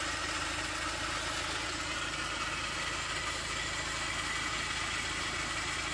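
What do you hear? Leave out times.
Car engine idling steadily, with the noise of the accessory belt's tensioner pulley running on worn bearings. The pulley drags on the belt, which is damaging the crankshaft pulley.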